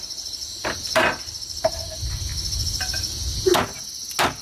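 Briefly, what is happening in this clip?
A steady, high-pitched insect chorus runs throughout.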